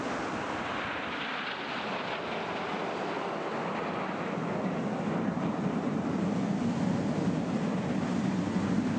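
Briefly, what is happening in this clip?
Jet roar from a nine-ship formation of BAE Hawk T1 jets with Adour turbofans, heard from the ground. A falling whine comes first.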